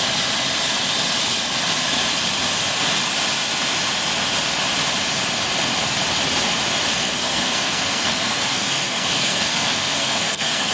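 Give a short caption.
Eurocopter EC135 air ambulance helicopter running up on the ground, with its twin turbine engines and turning rotor.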